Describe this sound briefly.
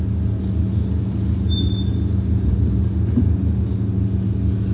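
Scania K230UB bus's diesel engine, a 9-litre five-cylinder, running steadily under way, heard from inside the passenger cabin with low rumble.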